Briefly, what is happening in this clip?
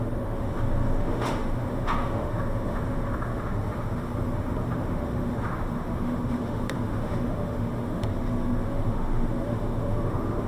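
Steady low hum and rumble of a cargo ship's engine and machinery heard from the bridge.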